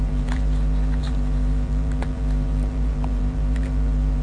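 Steady electrical mains hum, with a few faint light clicks of a die-cut card sheet being handled.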